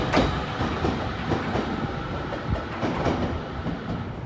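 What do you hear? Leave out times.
JR Kyushu 815 series electric train pulling out and accelerating, its motor whine rising in pitch while the wheels clack over rail joints. The sound fades as the train moves away.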